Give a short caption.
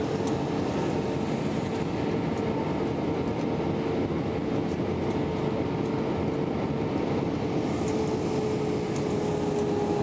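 Steady cabin roar of an Airbus jet airliner in flight, heard inside the cabin at a window seat over the wing, with a faint steady engine whine that drifts slightly lower in pitch.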